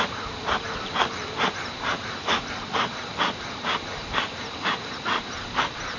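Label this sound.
bee smoker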